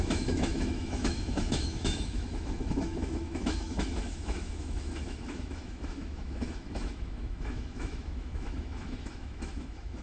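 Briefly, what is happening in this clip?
Passenger train coaches rolling away over the rails, their wheels clicking and clattering over the rail joints above a low rumble. The sound fades steadily as the train recedes.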